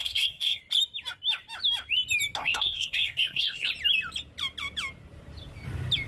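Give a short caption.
Javan myna (jalak kebo) singing in full voice: fast runs of sharp clicks and rattling chatter mixed with high whistled notes.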